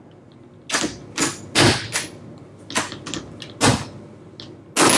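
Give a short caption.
Metal latches of a vintage suitcase being worked open: a string of sharp clicks and snaps, irregularly spaced.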